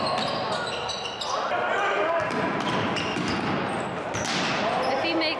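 A basketball being dribbled on a gym's hardwood floor, with sharp knocks and short high squeaks from the play. Players and spectators call out, echoing in the large hall.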